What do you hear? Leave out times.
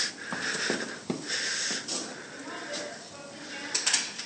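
A dog panting, with scattered faint clicks and knocks throughout.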